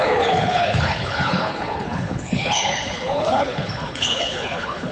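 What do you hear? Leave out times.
Basketball bouncing on a hardwood gym floor during play, with voices of spectators and players calling out and talking throughout.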